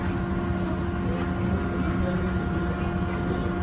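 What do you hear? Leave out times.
Steady hum and rumble of jet aircraft on an airport ramp, with a constant low drone that holds its pitch.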